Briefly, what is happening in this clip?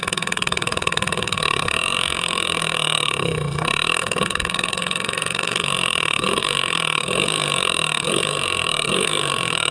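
Racing kart's engine running hard at close range, its pitch rising and falling again and again as the driver lifts off and gets back on the throttle through the corners.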